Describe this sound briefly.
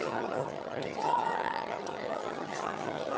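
Many voices chattering at once, a steady babble of overlapping talk.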